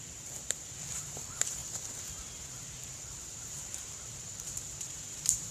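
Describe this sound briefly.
Beech spokes and vine weavers of a basket clicking and crackling as they are bent and woven by hand: a few sharp clicks.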